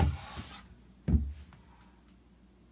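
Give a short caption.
Scattered knocks and thumps from footsteps and from a handheld phone being carried and bumped, with quiet room tone between.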